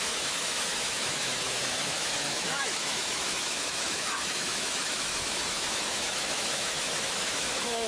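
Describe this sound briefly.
Waterfall, falling water rushing steadily and evenly, with faint voices now and then.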